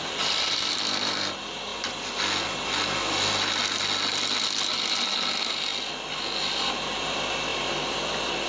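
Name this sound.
wood lathe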